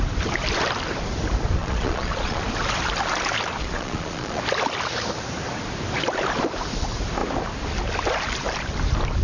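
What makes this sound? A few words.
ocean waves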